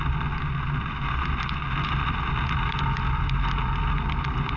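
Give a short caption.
Vehicle travelling along a rain-soaked street: a steady deep rumble and wet-road hiss, with many scattered sharp ticks of raindrops striking the camera.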